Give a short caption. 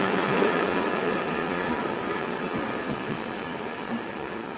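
Passenger train hauled by a ČD class 371 electric locomotive rolling away along the track: a steady rumble of wheels on rails that fades gradually as it recedes.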